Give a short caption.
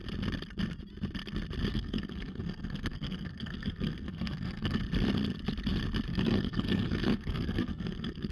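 Continuous rumble and rattle of a bicycle rolling over a rough dirt road, picked up by a camera mounted on the bike, with wind buffeting the microphone and frequent small knocks from the frame and tyres.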